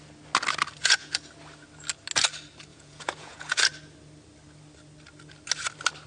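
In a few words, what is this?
rifle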